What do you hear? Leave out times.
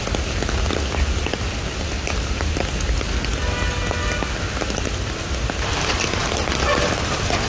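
Steady rain falling on paving stones and lake water, an even hiss with many small sharp drop ticks.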